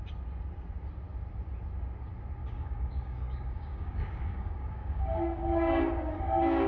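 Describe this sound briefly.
An approaching Norfolk Southern freight train led by #4006, a GE AC44C6M, grows steadily louder.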